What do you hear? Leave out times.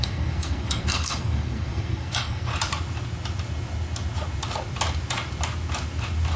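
Small steel parts clicking and clinking: a bearing cup and nut being fitted and the nut threaded by hand onto the bolt of a main drive gear bearing installation tool. Some clicks ring briefly. A steady low hum runs underneath.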